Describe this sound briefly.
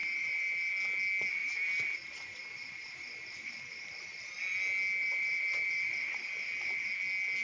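Night insect chorus, a steady high trilling throughout.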